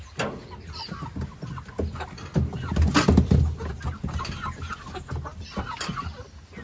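Chickens clucking, mixed with scattered knocks and clatter from the pen, loudest about three seconds in.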